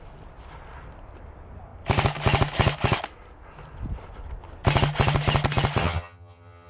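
Airsoft electric rifle firing two bursts of rapid full-auto fire, each about a second long, with the gearbox motor whine under the clatter of shots.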